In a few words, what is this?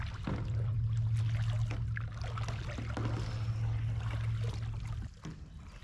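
kayak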